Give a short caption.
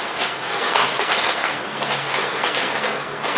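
Plastic cling film crinkling and crackling as it is handled around a rolled cake, an irregular run of crackles.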